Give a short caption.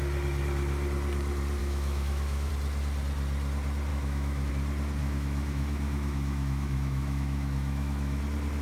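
Ferrari 360 Modena's 3.6-litre V8 engine idling steadily.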